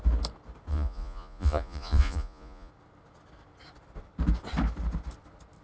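Handling noise as an iMac's display panel is pried loose from its adhesive with a plastic tool: irregular low bumps and short scraping sounds, with a quiet pause midway and a cluster of bumps near the end.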